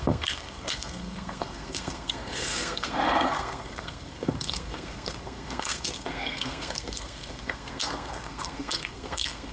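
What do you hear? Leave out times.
Close-miked eating sounds: wet chewing, lip smacking and mouth clicks as rice and smoked catfish stew are eaten by hand, coming as irregular short clicks.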